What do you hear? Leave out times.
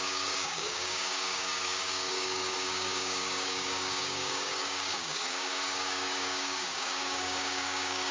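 A jigsaw (saber saw) cutting through a wooden board along a curved line.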